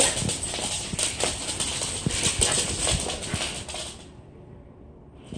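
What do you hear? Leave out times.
Pembroke Welsh corgi growling in short low bursts as it attacks and tugs a toy, with its claws clicking and scrabbling on a hard floor. After a brief quiet spell, the growls come again and again.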